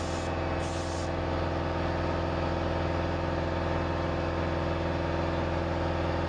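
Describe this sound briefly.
Gravity-feed paint spray gun laying clear coat, its air hiss coming in bursts that start and stop as the trigger is pulled.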